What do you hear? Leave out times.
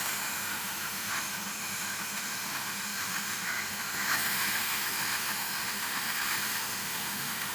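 Aerosol chain lubricant sprayed onto a motorcycle's rear chain at the sprocket, a long steady hiss from the can.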